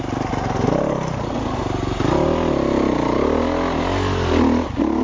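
300cc two-stroke enduro motorcycle on the throttle over rough trail, its engine revving up and falling back again and again as the rider works the throttle, with a brief drop-off about four and a half seconds in.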